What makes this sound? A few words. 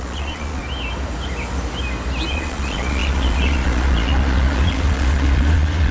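locomotive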